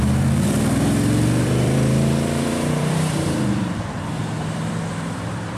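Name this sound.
car engine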